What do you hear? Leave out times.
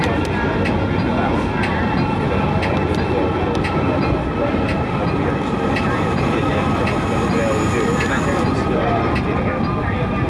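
Steady running rumble of a Metra commuter train, heard from inside its cab car as it rolls along the track, with indistinct voices of people talking over it.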